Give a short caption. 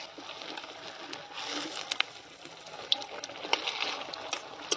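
Jaggery pitha deep-frying in hot oil in an aluminium karai.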